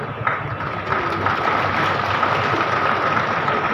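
Audience applauding in a large hall, an even clatter that swells slightly, with a steady high tone underneath.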